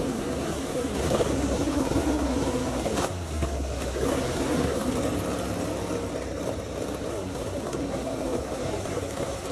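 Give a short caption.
Ducati Desmosedici MotoGP bike's V4 engine running on its stand in the pit box, revs rising and falling over a high idle.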